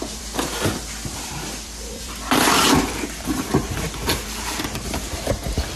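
Cardboard shipping box being opened by hand: a few light knocks and scrapes, then a loud, short tearing rip of packing tape and cardboard about two and a half seconds in, followed by the flaps being handled with small knocks.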